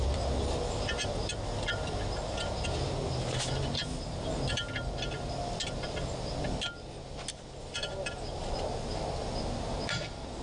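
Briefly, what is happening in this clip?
Groove-joint pliers clicking against a cotter pin and castle nut in the hub of a stainless steel propeller as the pin is set: more than a dozen sharp metallic clinks, irregularly spaced, each ringing briefly.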